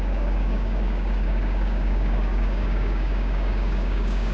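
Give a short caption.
Heavy diesel semi-truck engine idling steadily.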